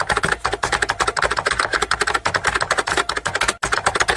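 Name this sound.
computer keyboard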